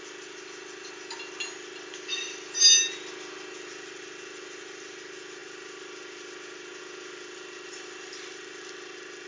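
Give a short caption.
Metal clinks, knocks and chain rattles from a MerCruiser 120 engine swinging on a hoist chain.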